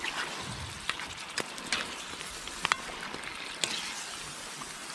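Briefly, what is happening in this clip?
Puffer fish cooking in coconut milk in a pan, sizzling and bubbling as the milk reduces: a steady hiss with a few sharp pops scattered through it.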